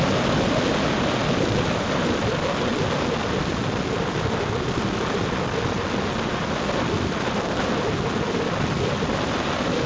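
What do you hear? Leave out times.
Loud, steady rush recorded by a model plane's onboard camera in flight: the Turnigy D3536 brushless outrunner motor and 8-inch propeller running under power, mixed with wind noise on the microphone.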